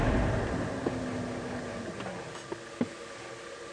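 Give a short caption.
A vehicle engine running.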